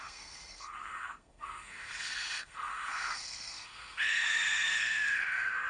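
Barn owl chicks giving a series of raspy hissing calls, the snoring food-begging hiss of young barn owls. The longest and loudest, nearly two seconds, starts about four seconds in.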